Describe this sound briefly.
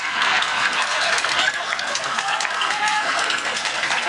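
Audience laughing together, loud and sustained, with scattered clapping joining in.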